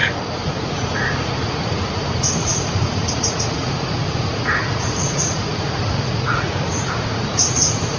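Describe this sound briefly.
Outdoor insect chorus: a steady high-pitched drone.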